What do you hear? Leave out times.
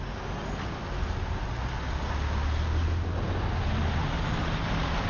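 Car driving on a rain-wet road.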